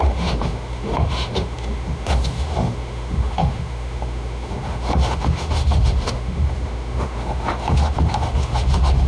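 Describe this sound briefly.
Knife cutting through carne seca (dried salted beef) in repeated, uneven rubbing strokes.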